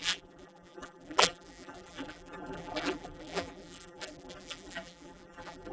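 Plastic front bezel of an Apple Lisa 2 being unlatched and pulled off the case: a series of sharp plastic clicks and knocks, the loudest a little under one and a half seconds in.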